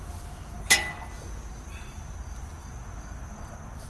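A single sharp metal clink about a second in, a hand tool knocking against metal under the truck, with a brief ring after it. A faint steady high-pitched tone and a low rumble run beneath.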